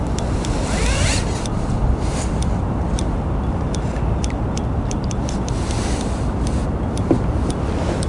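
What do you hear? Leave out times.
Wind rumbling on the microphone while a fishing reel ticks as a hooked fish is played on a bent rod.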